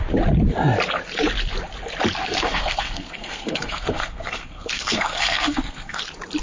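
Gloved hands splashing in seawater over the side of a small boat: a run of small, irregular splashes and trickles.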